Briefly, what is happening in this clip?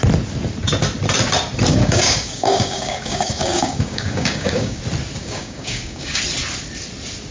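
Handling noise of a phone being moved and set down.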